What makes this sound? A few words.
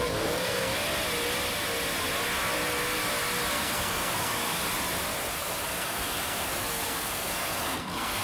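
pulling tractor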